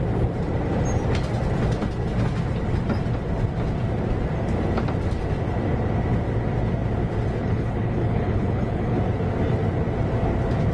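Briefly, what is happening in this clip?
Scania K94UB bus with its 9-litre six-cylinder Scania DC9 diesel running steadily, heard from inside the cabin. A steady high whine runs through it, with occasional clicks and rattles.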